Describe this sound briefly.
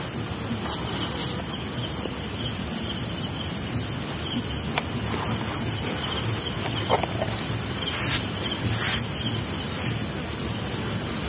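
Crickets and other night insects trilling steadily in high, continuous tones.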